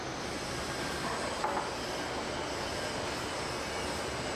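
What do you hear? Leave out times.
Airbus A380 jet engines: a steady, loud rush of engine noise with a faint high whine above it as the airliner passes close during takeoff and landing.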